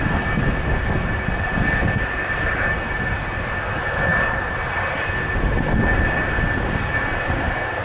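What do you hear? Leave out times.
F-4EJ Kai Phantom II's twin J79 turbojet engines running at taxi power: a steady high-pitched whine over a fluctuating jet rumble.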